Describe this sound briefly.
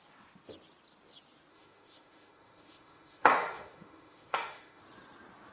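A large kitchen knife cutting raw meat into chunks on a wooden board: four sharp chops at irregular intervals.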